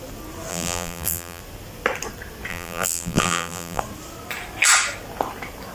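Scattered small clicks, taps and brief rustles as makeup items are handled and rummaged for in a zippered makeup bag. The sharpest click comes about three seconds in, and a short hissing rustle follows about four and a half seconds in.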